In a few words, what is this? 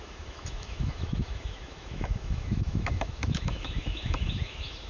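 rustling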